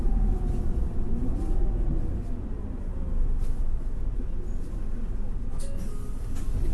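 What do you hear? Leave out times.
Inside a Toei city bus under way: the engine and drivetrain drone, with faint whining tones over a heavy road rumble.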